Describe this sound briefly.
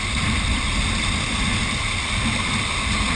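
Wind buffeting the microphone over choppy water washing against rocks, a steady rushing noise with a fluttering low rumble.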